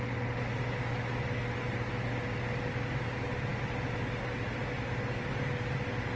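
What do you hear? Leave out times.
A steady machine hum with hiss, carrying a few faint high steady tones.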